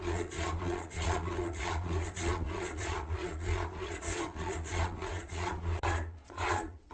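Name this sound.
rasp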